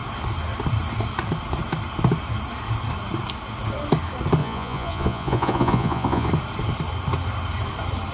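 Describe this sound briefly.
Chicken and vegetables simmering in a frying pan on a gas hob as cream is poured in.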